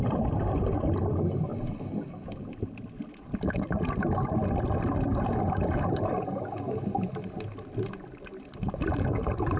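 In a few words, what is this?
scuba bubbles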